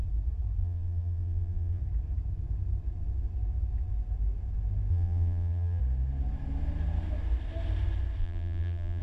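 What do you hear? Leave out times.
Polaris Slingshot's engine pulling under acceleration.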